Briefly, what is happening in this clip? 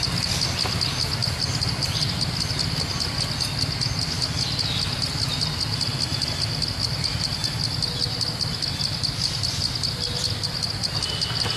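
Steady outdoor insect chorus, a fast-pulsing high buzz, over a low steady rumble.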